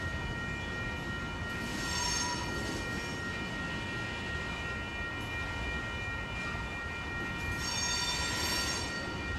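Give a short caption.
Loaded covered hopper cars of a Union Pacific freight train rolling past with a steady rumble.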